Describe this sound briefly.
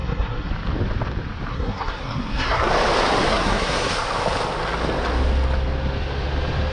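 Jeep Wrangler driving a dirt trail, with a steady rumble of tyres on gravel and engine, and wind on the exterior microphone.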